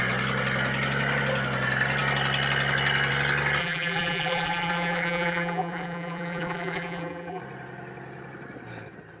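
Classic Ford F-150 pickup's engine working under load as it crawls up a steep slickrock slope, running steadily with its pitch slowly rising. It drops away about five and a half seconds in as the truck crests the top, and fades out near the end.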